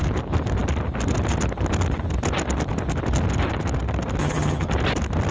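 Gale-force wind buffeting the microphone on a ferry's open deck: loud, steady wind noise with a heavy low rumble and constant gusty flutter.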